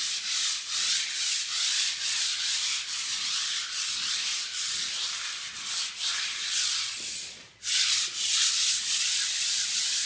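Coarse sandpaper on a hand pad scrubbed back and forth over a painted concrete pool wall, a quick run of even scratching strokes, about three a second, keying the old paint before repainting. The strokes stop for a moment about three-quarters of the way through, then carry on.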